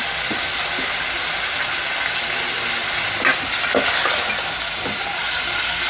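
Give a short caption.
Pork with onion and garlic sizzling as it sautés in a rice cooker's inner pot, stirred with a plastic rice paddle. A few sharp knocks of the paddle against the pot break through the steady sizzle.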